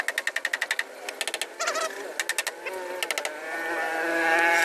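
Quick runs of sharp clicks, about ten a second, come in short bursts. From about three seconds in, a long, wavering animal call rises and grows louder.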